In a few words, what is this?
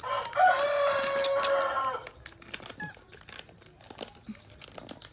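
rooster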